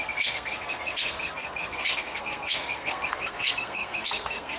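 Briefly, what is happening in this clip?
Great spotted woodpecker nestlings begging from inside the nest hole.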